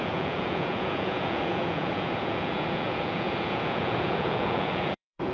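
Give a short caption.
Jet engines of a taxiing Boeing 737 at low power, a steady rushing hum with a faint whine.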